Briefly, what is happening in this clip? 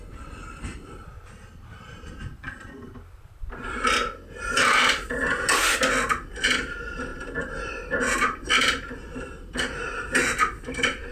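A man breathing and gasping with exertion during pull-ups on wooden wall bars, in many quick, repeated breaths.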